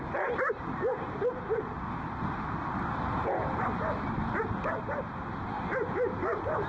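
A dog barking repeatedly in short, high barks, in quick runs of several at a time.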